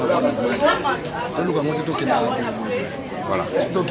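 Several people talking at once: overlapping chatter of voices in a large room.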